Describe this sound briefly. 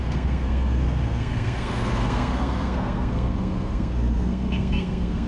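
Road traffic: engines running steadily.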